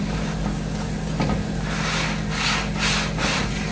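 Chapati frying in a little oil in a flat pan, with the soft scrape of a plastic spatula pressing and turning it several times, over a steady low hum.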